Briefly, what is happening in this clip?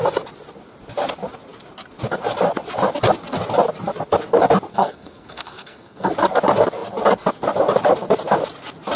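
Metal poles of a folding camping cot knocking and clicking at irregular moments as the cross-shaped leg frames are bent down under body weight and snapped into place against the side poles.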